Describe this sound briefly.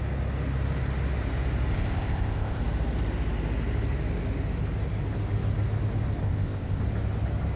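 Vintage farm tractors' diesel engines running at low speed as several tractors pass close by, one after another, with a steady, low engine note that shifts as each goes past.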